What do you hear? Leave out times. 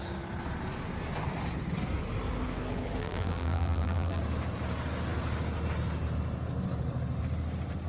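Diesel dump truck with a trailer driving past close by, its low engine rumble changing in pitch as it goes through the gears, with a few short air hisses.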